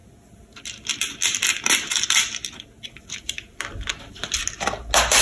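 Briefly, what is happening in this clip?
Small plastic clicks and rattles as plush safety eyes are picked out of a clear plastic compartment box, with rustling handling noise.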